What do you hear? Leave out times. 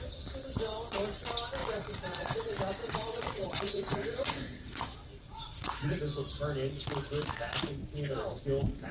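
Glossy basketball trading cards being flipped through and slid against one another by hand: irregular light clicks and ticks of card edges.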